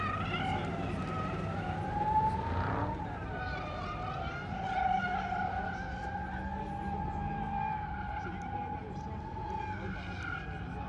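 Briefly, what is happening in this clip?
Vehicle noise: a sustained, wavering high squeal over a low engine rumble, varying in pitch.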